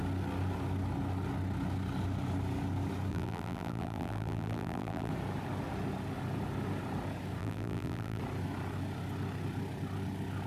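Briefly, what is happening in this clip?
Cessna 188 agricultural plane's piston engine and propeller running at taxi power, a loud steady drone.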